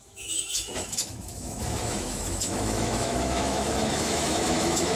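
Electric tram starting off: a few sharp clicks as the controller handle is notched over, then the traction motors and wheels hum and rumble, growing louder over about two seconds and then running steadily.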